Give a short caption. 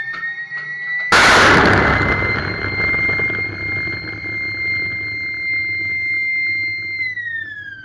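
A RIM-116 Rolling Airframe Missile fires from its Mk 49 deck launcher. A whine rises in pitch and holds steady.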